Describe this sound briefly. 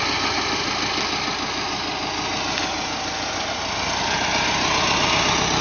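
Farm tractor diesel engine running steadily at low speed.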